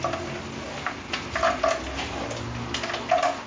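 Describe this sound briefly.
A spoon scraping and tapping faintly and irregularly against a plastic sieve as blended corn pulp is pressed through it.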